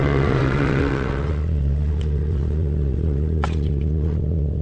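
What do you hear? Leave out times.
Snowmobile engine running under way on a snowy trail, its pitch rising and falling a little with the throttle.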